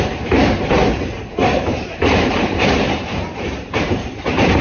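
Wrestlers' feet and bodies hitting a wrestling ring's canvas-covered boards as they run and grapple: a quick series of heavy thuds, about seven in five seconds, each with a short rattle of the ring.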